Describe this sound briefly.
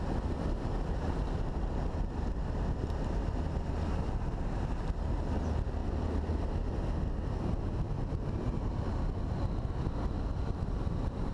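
Honda XRE300's single-cylinder four-stroke engine running steadily while riding on a dirt road, mixed with heavy wind buffeting on the camera microphone.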